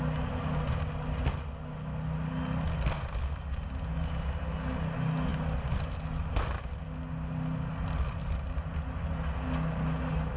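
Jet boat's engine running at speed, a steady low drone under a constant rush of wind and water, with a few sharp knocks about one, three and six seconds in.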